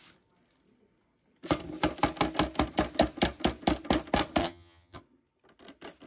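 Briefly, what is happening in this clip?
A vacuum cleaner's clear plastic dust canister being emptied into a plastic garbage bag: scattered plastic knocks and rattles.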